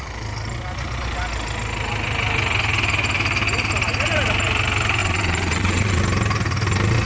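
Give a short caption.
Mahindra Arjun Novo tractor's diesel engine running under load as it pulls a tine cultivator through tilled soil close by. The engine note swells and fades several times.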